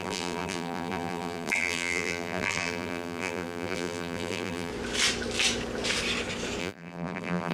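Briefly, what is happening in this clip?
Vegetable soup bubbling at a simmer in a stainless steel saucepan.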